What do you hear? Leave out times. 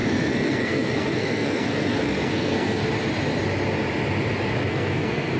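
LHB express train rolling past close by at slow departure speed: the locomotive and the generator car's diesel sets running, with steel wheels rumbling on the rails.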